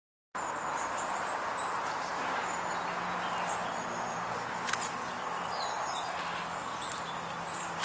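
Outdoor ambience that cuts in abruptly about half a second in: a steady background hiss with faint, short bird chirps scattered through it and a couple of light clicks.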